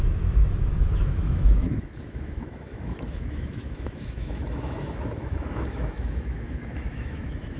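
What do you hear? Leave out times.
Low rumble of an Audi Q8 55 TFSI quattro crawling over rough dirt, heard from inside the cabin.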